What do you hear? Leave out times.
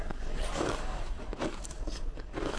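Close-miked biting and chewing of frozen ice coated in matcha and milk powder: a dense, continuous run of crisp crunches.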